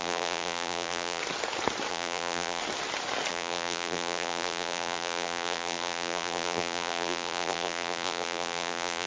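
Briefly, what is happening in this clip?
Steady rain falling in a forest: an even hiss of rainfall with many single drops ticking sharply over it.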